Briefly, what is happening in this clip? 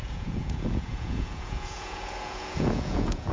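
Electric multiple unit running into the platform past the microphone: a heavy rumble of wheels and bogies.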